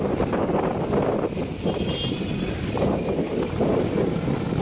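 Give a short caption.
Rumble of a moving vehicle on a rough, rutted dirt road, with wind buffeting the microphone.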